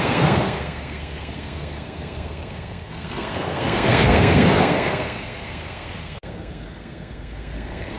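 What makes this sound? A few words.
ocean waves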